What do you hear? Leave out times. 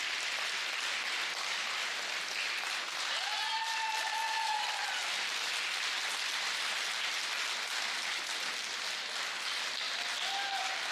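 Arena crowd applauding steadily after a figure skating performance.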